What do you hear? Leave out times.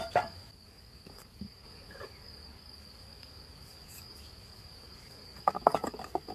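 Crickets chirring in one steady, high, unbroken tone.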